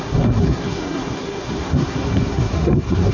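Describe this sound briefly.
Wind buffeting the microphone in irregular low gusts, over a steady background hum.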